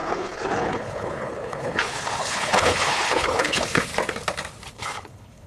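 Rapid crackling, snapping and clattering, loudest from about one and a half to four seconds in, of a skateboarder crashing into brush and branches, then fading away.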